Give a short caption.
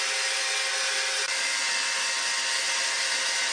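Belt-driven band sawmill running, its band-saw blade cutting lengthwise through a large log: a steady, high-pitched hiss of sawing with a constant whine from the machine.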